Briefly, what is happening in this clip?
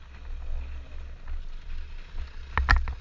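Wind buffeting a helmet-mounted camera's microphone as a scooter rides a bumpy dirt trail. Sharp knocks and rattles come a few times.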